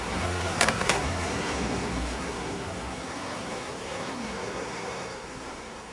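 Steady sea surf and wind at the shore, with two sharp clicks about half a second in that fit a camera shutter being fired. The surf fades down near the end.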